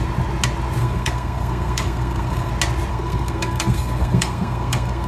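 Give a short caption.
Food frying in coconut oil in a skillet while being stirred.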